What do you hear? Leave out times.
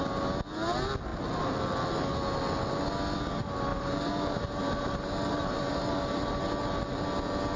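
1998 Arctic Cat Thundercat 1000 snowmobile's three-cylinder two-stroke engine running under way at a steady pitch.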